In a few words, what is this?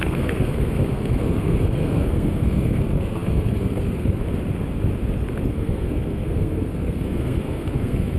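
wind noise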